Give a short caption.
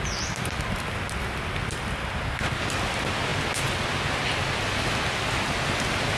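Open wood fire crackling: irregular sharp pops and snaps over a steady low hiss.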